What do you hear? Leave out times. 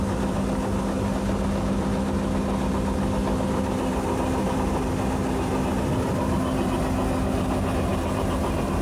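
An engine running steadily, with a constant low hum and a fainter steady whine above it.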